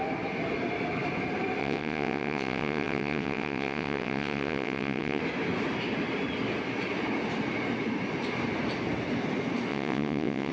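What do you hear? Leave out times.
Moscow Metro train pulling out of an underground station: a rising motor whine as it picks up speed, with the wheels running on the rails growing steadily louder.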